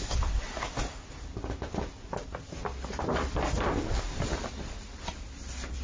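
Rustling and light clicks of a large paper picture book being handled and its page turned, with a faint low hum under it.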